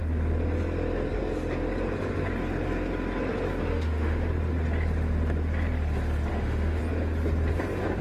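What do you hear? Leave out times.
Manual 4WD's engine pulling steadily in first gear low range as it climbs a steep hill, heard from inside the cab. The low engine note swells and eases as the load changes.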